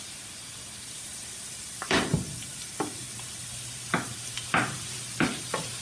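Wooden spatula stirring shrimp in a small frying pan, knocking against the pan: one sharp knock about two seconds in, then several lighter taps, over a faint sizzle.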